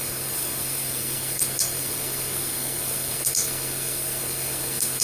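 Computer mouse button clicking: three quick double clicks, spaced about a second and a half apart, over a faint steady electrical hum.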